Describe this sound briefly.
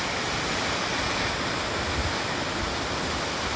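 Waterfall plunging into a pool, a steady rushing of falling water.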